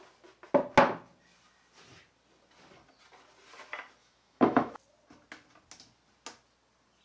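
Plywood bins being handled and set down on a wooden workbench: two hard wooden knocks about a second in, another heavy knock near the middle, then a few lighter taps and clicks.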